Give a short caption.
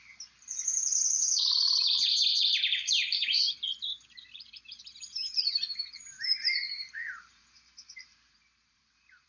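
A songbird singing.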